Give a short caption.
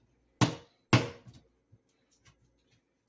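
Large knife chopping through stiff dried salted fish on a plastic cutting board.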